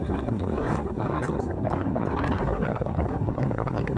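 Wind blowing across the microphone: a loud, steady low rumble with frequent crackles.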